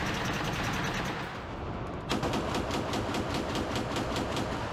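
Rapid gunfire at an indoor shooting range: a fast string of shots that eases off briefly about one and a half seconds in, then a quick, evenly spaced run of shots.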